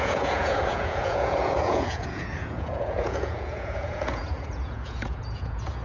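Skateboard wheels rolling on concrete, louder for the first two seconds while close, then fainter as the board rolls away, with a few light clicks.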